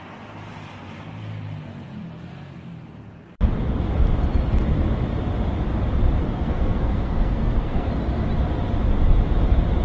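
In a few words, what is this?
police car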